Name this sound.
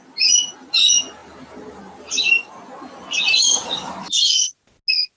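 bird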